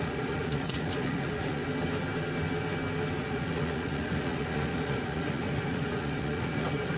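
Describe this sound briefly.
A pot gently simmering on the stove, bubbling steadily over a constant low hum, with a few brief crisp crackles as papery garlic skins are peeled off by hand.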